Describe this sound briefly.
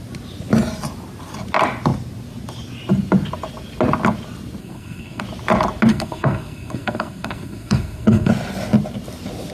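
Plastic toy tiger figure tapped and knocked against a wooden shelf and rocks as it is moved about by hand: a scatter of irregular clicks and thuds.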